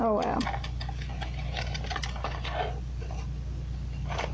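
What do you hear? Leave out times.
Small clicks and scratches of fingers picking at a necklace's gift box and packaging, trying to free the necklace without ripping the box.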